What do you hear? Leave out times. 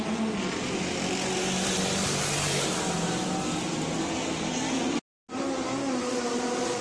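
Several race car engines running at speed around a dirt oval, their engine notes rising and falling as the cars accelerate and lift off.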